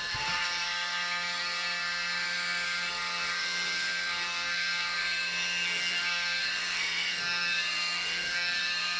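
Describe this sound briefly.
Handheld hair dryer running steadily with a high motor whine as it blows the wet acrylic paint and cell activator outward.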